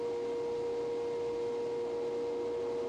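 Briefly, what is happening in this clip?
Hydraulic copy lathe machinery running at a constant pitch, a steady drone with a strong whine, idling without cutting while bat blanks are swapped.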